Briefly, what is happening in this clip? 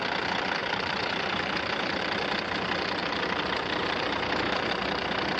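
Caterpillar C15 Acert six-cylinder diesel of a 2005 Peterbilt 378 semi truck idling steadily.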